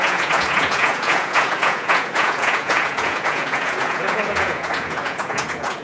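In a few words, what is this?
applause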